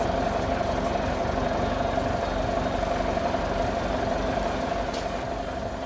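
Heavy vehicle engine running steadily, a fast low pulsing with a constant hum over it, easing off a little near the end.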